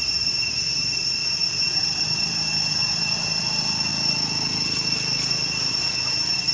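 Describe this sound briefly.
Insects droning as a steady high-pitched whine.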